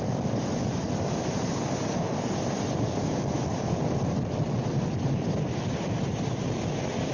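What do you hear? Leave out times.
Yamaha motorcycle ridden at road speed: a steady rush of wind over the microphone mixed with the engine running underneath.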